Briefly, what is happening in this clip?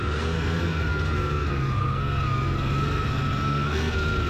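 Taiga Varyag 550 snowmobile's two-stroke twin running under way, with a high whine above the engine note.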